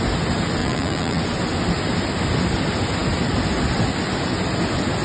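A large waterfall in heavy flow, white water pouring down over big rocks: a steady, unbroken rush of water.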